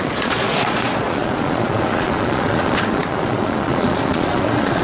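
Self-adhesive flashing membrane being handled and pressed by hand onto housewrap: light rustles and a few short clicks, the loudest two about three seconds in, over a steady background hiss.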